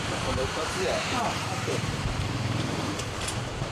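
Truck engine idling with a steady low hum, under brief bits of talk.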